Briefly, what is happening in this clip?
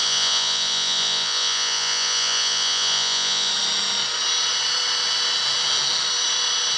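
Parkside belt sander running steadily with strong high whining tones, an acacia wood knife handle pressed against the moving belt.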